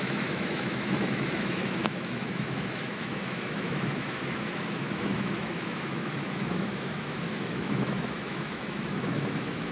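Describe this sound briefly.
Heavy rain beating on a car's windscreen and roof, heard inside the cabin, over the steady low rumble of tyres on a wet road.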